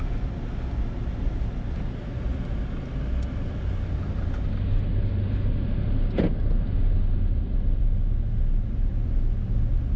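Cabin noise of a car driving on a country road: steady engine and tyre rumble, growing a little louder about halfway through as it picks up speed on the straight. A brief tap sounds about two-thirds of the way through.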